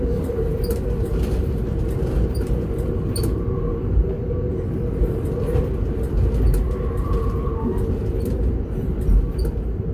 Recorded while on train going through tunnels up in a mountain pass